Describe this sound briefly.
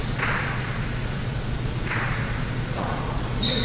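Jai alai ball (pelota) knocking sharply against the court as play resumes, about eight hard strikes that ring in the large hall.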